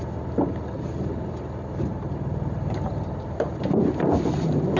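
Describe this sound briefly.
Steady low hum of a fishing boat's engine running, with a few sharp knocks and clinks of gear aboard.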